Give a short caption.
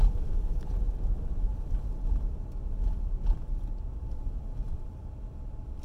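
Road and engine noise inside a moving car's cabin.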